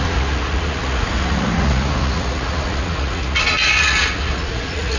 Workers and bulldozers in the street
Barcelona, Spain